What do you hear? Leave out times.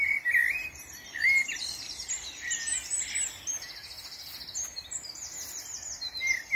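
Songbirds singing.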